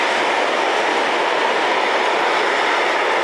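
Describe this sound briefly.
Freight train wagons rolling past close by at speed: a loud, continuous rush of wheels on rail with clickety-clack.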